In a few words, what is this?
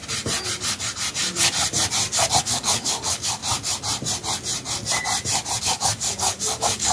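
eraser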